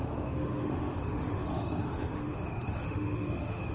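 Steady high trilling of night insects, with a low rumble underneath.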